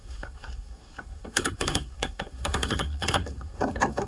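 Large rotary knob of a Cambridge Audio Evo 150 streaming amplifier being turned, giving a run of faint clicks as it steps through its positions: sparse at first, then quicker clusters from about one and a half seconds in.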